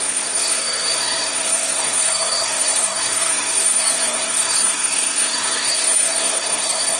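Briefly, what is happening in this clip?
Household vacuum cleaner running steadily: a rush of air with a constant high motor whine over it.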